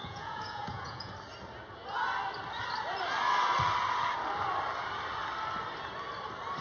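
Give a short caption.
Basketball game sound in a reverberant gym: a ball being dribbled on the hardwood under the steady noise of a spectator crowd, which rises into cheers several times. The sound changes abruptly in a few places where clips are cut together.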